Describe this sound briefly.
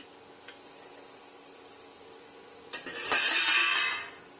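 Steel utensils on a kadai holding frying okra.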